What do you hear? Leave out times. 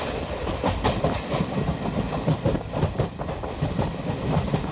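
Passenger train coach running at speed, heard from on board, with wheels clattering over the rail joints.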